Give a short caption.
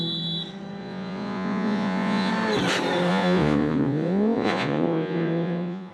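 Rally car engines revving hard on a tarmac stage as cars pass at speed.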